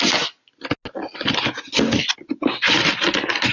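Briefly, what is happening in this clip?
Packaging rustling and crinkling in irregular bursts as a mini wax warmer is unwrapped and lifted out of a shipping box.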